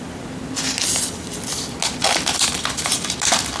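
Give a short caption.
Plastic snack wrappers crinkling as small packets are picked up and handled.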